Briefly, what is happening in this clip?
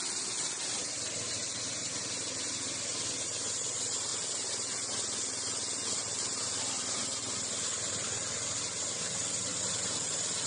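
Corn thresher-sheller running under load, driven by a small single-cylinder diesel engine: a steady mechanical din with a hiss over it as cobs are shelled.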